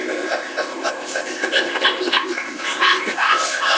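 Chuckling and laughter, with short broken chortles and the loudest burst about two and a half seconds in.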